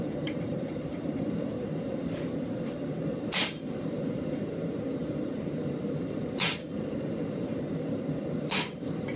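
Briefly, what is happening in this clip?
Hammer striking a blacksmith's butcher chisel held against hot steel in a vise, cutting the tooth line of a forged animal head.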